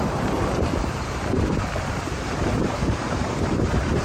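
Wind buffeting the microphone of a handheld camera: a gusty, low rumble that rises and falls unevenly.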